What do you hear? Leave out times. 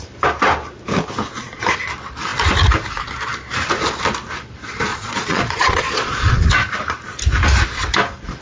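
Cardstock rustling and crinkling as a folded 3D pop-up box card is handled and its flaps are pushed open and folded down, with a few sharper snaps of the card.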